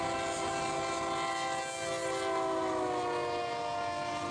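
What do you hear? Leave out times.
Lead GE C44AC diesel locomotive's air horn sounding a crossing signal as it approaches.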